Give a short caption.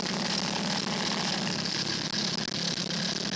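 Off-road buggy engine running steadily under load while driving over a rough trail.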